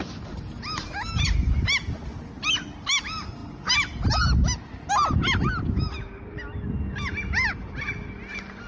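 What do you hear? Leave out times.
A flock of gulls calling: many short, repeated squealing cries. A few low rumbles on the microphone sound now and then.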